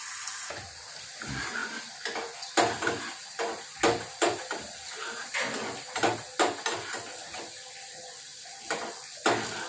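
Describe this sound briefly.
Chopped garlic sizzling steadily in hot oil in a small steel pan for a tadka.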